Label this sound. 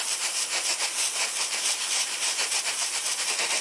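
torch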